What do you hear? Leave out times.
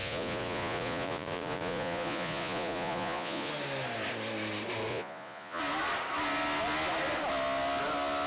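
Rally car engines at full throttle, the pitch climbing and dropping repeatedly through gear changes.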